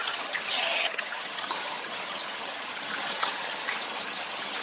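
Two small Japanese Terriers play-fighting on grass: scuffling and pattering of paws, with scattered light clicks.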